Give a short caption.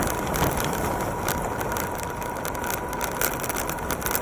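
Electric bike riding along a rough paved road: a steady rumble of tyre, road and wind noise with scattered knocks and rattles from bumps, and a thin steady whine throughout.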